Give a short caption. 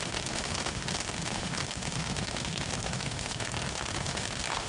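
Sleet and rain pattering hard on a hunting blind, a dense crackle of many small hits, over wind noise.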